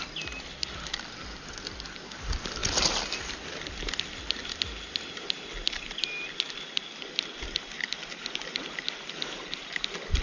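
Fishing tackle being handled: irregular small clicks from a spinning reel and rod, with a brief louder rustle about three seconds in.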